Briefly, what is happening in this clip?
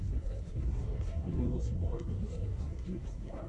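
Several people's voices, talking and calling indistinctly, over a steady low rumble.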